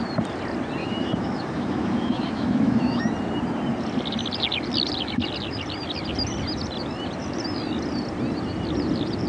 Kirkby Stephen, UK - Lapwings and Skylarks
Sunny mid-May afternoon on Smardale Fell. Handheld Telinga into SD MixPre 10T.
North West England, England, United Kingdom, 18 May, ~16:00